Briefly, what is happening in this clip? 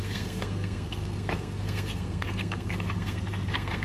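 Soft rustling and scattered light ticks of a thin yufka pastry sheet being rolled by hand on a wooden cutting board, over a steady low hum.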